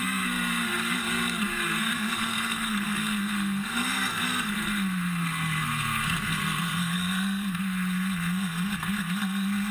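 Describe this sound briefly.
Formula Student race car engine heard close up from the roll bar.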